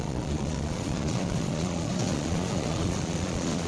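Children's amusement-park car ride running along its rail track right beside the microphone: a steady, loud low rumble.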